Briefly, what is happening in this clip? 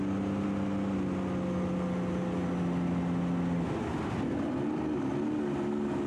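Dodge Ram pickup's engine running under load at fairly steady revs as the truck crawls through deep mud.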